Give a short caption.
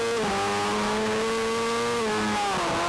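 600 cc race motorcycle engine at high revs under full throttle.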